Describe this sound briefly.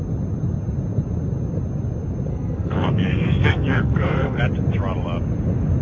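Steady low rumble of the Space Shuttle's solid rocket boosters and main engines during ascent.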